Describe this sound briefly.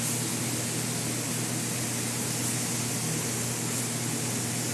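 Spray booth ventilation fans running with a steady low drone, under the hiss of a gravity-feed spray gun laying on paint.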